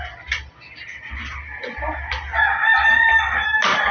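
A rooster crowing: the tail of one call at the start, then one long call from about halfway in. Near the end comes a sharp knock with a dull thump just after.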